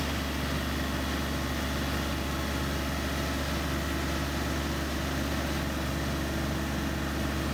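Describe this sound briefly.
Yanmar EF393T four-wheel tractor's diesel engine running steadily while the tractor tills a wet rice paddy with its rotary tiller.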